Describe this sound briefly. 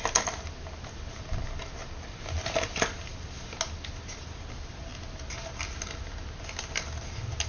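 Close-miked gift wrapping: wrapping paper rustling and crinkling under the hands.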